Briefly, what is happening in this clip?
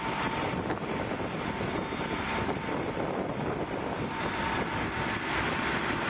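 Four turbofan engines of a C-17 Globemaster III cargo jet running on the ground, a steady jet noise.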